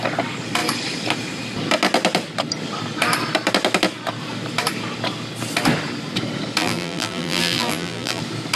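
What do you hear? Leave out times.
Dent pulling on a car's quarter panel: a string of sharp clicks and knocks from a stud welder and a slide-hammer dent puller, including two quick runs of clicks.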